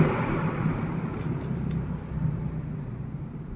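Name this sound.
vehicle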